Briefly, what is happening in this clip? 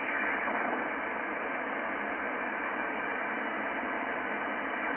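Yaesu FTdx10 shortwave transceiver in upper sideband being tuned across the 19 m band: a steady hiss of band noise and static, cut off above and below by the narrow sideband filter.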